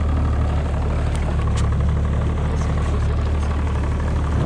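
A boat's engine running steadily, a constant low hum under the rush of wind and water.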